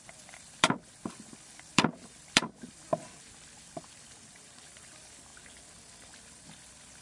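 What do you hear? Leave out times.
Chinese cleaver striking a thick wooden chopping board: a few scattered knocks as garlic cloves are peeled and cut.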